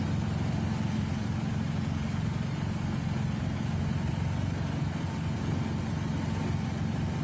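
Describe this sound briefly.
A LaRue D97 loader-mounted snowblower and its wheel loader run steadily under load, a low engine drone, as the rotor churns and throws slush water.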